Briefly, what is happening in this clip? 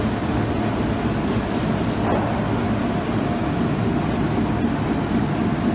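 Paper reel slitting and rewinding machine running steadily at production speed: an even mechanical rush of the paper web over the rollers and drives.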